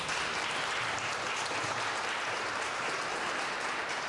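Audience applauding, a steady round of hand-clapping.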